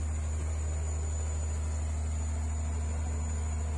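A fishing boat's engine running steadily, a deep, even drone heard from inside the boat's cabin.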